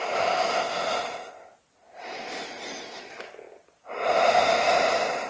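A man's deep, controlled breaths, audible in and out: three long breaths of about two seconds each, the first and last louder than the middle one.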